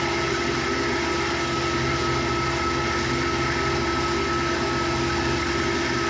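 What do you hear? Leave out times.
Tractor-drawn strawberry runner cutter running steadily as its cutting heads work through the plants. It makes a constant mechanical drone with a steady whine that does not change in pitch.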